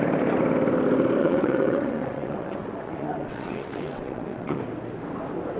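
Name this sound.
car engine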